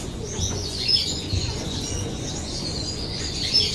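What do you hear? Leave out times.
Small finches chirping and twittering in quick, high trills.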